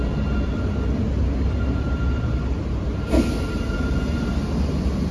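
Songjiang light-rail tram passing close by on wet track: the steady rumble of its steel wheels on the rails, with a faint steady high whine. A brief sharp sound stands out about three seconds in.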